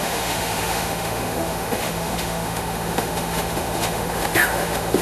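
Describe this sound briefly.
A steady mechanical hum, made of several held tones.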